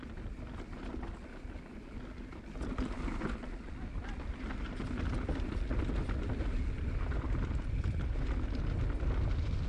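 Mountain bike rolling down a dirt trail: wind on the camera microphone over tyre noise and the clatter of the bike over bumps, growing louder as speed builds about two and a half seconds in.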